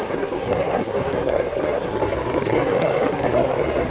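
Wheels of a Boosted electric skateboard rolling steadily on pavement, the board pushed along by foot because one of its drive belts has snapped.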